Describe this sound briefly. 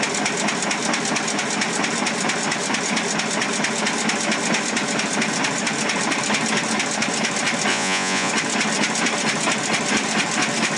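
A Fairbanks Morse 6 hp single-cylinder stationary engine starting: a few irregular sharp strokes.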